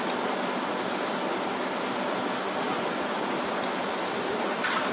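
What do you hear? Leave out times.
Crickets chirping steadily.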